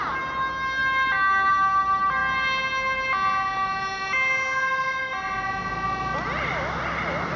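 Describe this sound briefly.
Ambulance siren on an emergency run, alternating between a fast up-and-down yelp and a stepped two-tone pattern.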